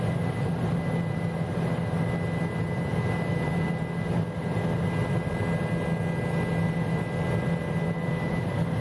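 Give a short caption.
Helicopter in steady cruise heard from inside the cabin: a loud, even drone of rotor and engine with a thin, steady high whine above it.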